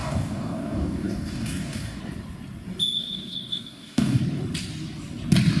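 Indoor futsal match sounds: ball thuds and players' footfalls over a rumbling sports-hall background, with a steady high-pitched tone lasting about a second about halfway through.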